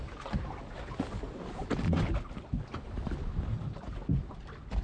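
Scattered knocks and thumps of people climbing about in a small fibreglass boat, the loudest a heavy thump about two seconds in and another near the end.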